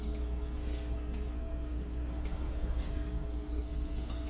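Steady electrical hum with a constant buzzing tone, and faint scratching of a marker writing on a whiteboard partway through.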